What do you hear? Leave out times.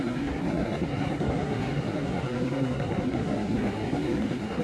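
Passenger train running steadily, heard from inside the coach: a continuous low rumble of wheels on the rails.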